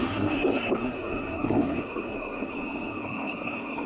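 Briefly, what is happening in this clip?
Thameslink Class 700 electric multiple unit moving past along the platform, with steady running noise and a whine from its traction equipment.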